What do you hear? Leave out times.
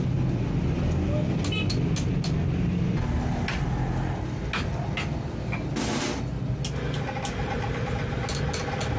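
A steady low rumble runs throughout, with scattered sharp clicks and taps from pliers and hand tools working stiff wire leads.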